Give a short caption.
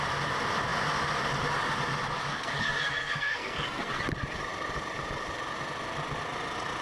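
Go-kart engines running on a track, a steady engine drone whose pitch drifts up and down with the throttle.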